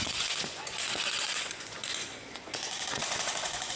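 Airsoft guns firing on full-auto: several rapid bursts of fast, evenly spaced clicks, broken by short pauses, with a few heavier knocks among them.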